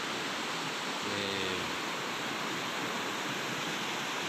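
River rapids rushing over boulders: a steady, loud rush of water.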